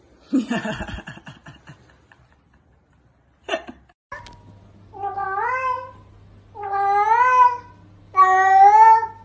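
Cat meowing four times in a row: long meows of about a second each that rise in pitch and then hold, growing louder.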